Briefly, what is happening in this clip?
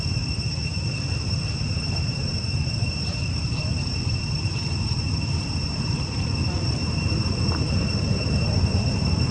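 Steady, unbroken high-pitched insect drone from crickets or cicadas.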